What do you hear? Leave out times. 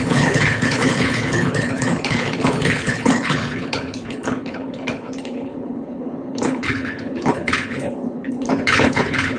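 Dozens of marbles rolling down the wooden spiral tracks of a Quadrilla marble run, a dense continuous rolling and clicking as they run along the grooves, drop into the collecting trays and knock against the marbles already there.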